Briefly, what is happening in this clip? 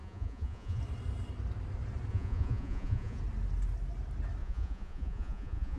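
Truck on the move: a steady, deep engine and road rumble with no change in pace.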